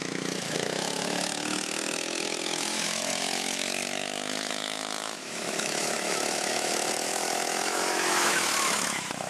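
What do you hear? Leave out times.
Racing riding lawnmowers' small engines running hard, their pitch rising and falling as the mowers speed up, slow for the turns and pass by.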